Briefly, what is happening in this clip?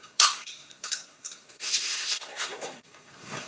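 Small handling sounds.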